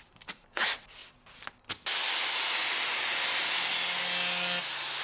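A few quick rubbing strokes, as of a cloth wiping a panel clean. Then, about one and a half seconds in, a handheld blower starts suddenly and runs with a loud, steady hiss over a low hum.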